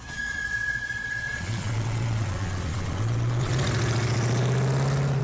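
1969 Chevrolet Camaro SS's 350 small-block V8 pulling away and accelerating, its exhaust swelling to a loud, deep rumble about two seconds in, holding with a slowly rising pitch, then starting to fade near the end as the car moves off.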